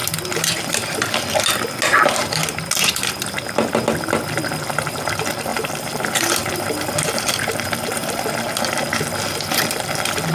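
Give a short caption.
A spatula stirring a pot of simmering soup with clams, shrimp and bottle gourd: clinks and scrapes of the utensil and shells against the pot over a steady bubbling hiss.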